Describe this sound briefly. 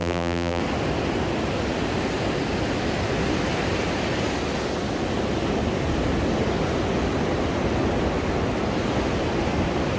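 Sea waves breaking and washing up a sandy beach: a steady rushing surf without pauses.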